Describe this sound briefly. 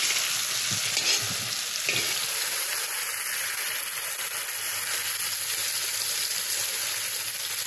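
Sliced zucchini frying in hot oil in a wide shallow pan.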